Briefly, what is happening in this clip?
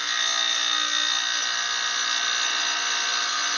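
Chicago Electric benchtop tile saw's blade grinding through tile in four passes.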